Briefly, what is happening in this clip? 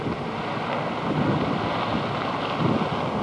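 Wind buffeting a camcorder's microphone outdoors: an uneven, gusty rushing noise.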